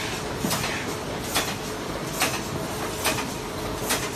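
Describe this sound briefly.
Adhesive tape cutting machine running.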